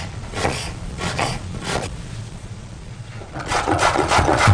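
A knife chopping onion on a bamboo cutting board, about four strokes in the first two seconds. Then, from about three and a half seconds in, a carrot is rubbed on the coarse side of a metal box grater in quick scraping strokes, about five a second.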